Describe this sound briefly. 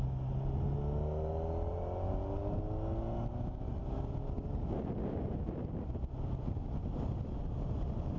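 A vehicle's engine running continuously under load, its pitch climbing several times as it accelerates, over a steady low drone and rushing noise.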